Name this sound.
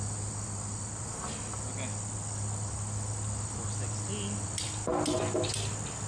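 hand winch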